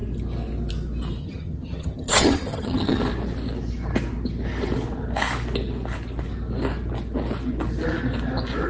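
A person chewing a bite of soft frosted cupcake with faint wet mouth sounds, and two sharper sounds about two and five seconds in.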